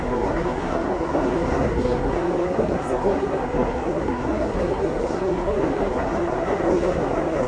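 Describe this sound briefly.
Steady running rumble and wheel-on-rail noise of an R68A subway car at speed in a tunnel, heard from inside the car.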